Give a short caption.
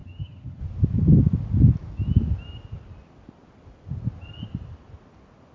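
Spring peepers calling: a scattered chorus of short, rising peeps from several frogs.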